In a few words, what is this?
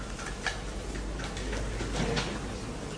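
writing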